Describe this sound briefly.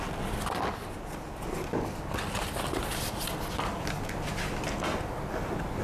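Rigid cardboard packaging being handled: a few scattered knocks and taps as the box lid and inserts are lifted out and set down.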